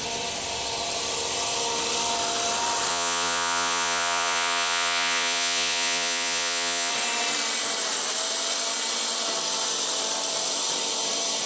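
Scag Tiger Cub zero-turn mower running with its blades cutting tall grass. The engine's pitch rises as it passes close about halfway through, then drops as it pulls away.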